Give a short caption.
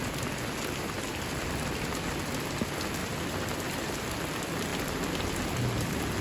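Heavy rain falling steadily, a dense, even hiss of rain on surfaces.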